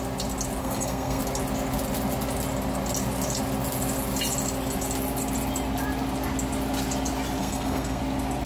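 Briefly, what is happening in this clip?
Hot frying oil in a non-stick pot, still faintly sizzling and crackling with small scattered ticks after the stove has been turned off, over a steady low hum.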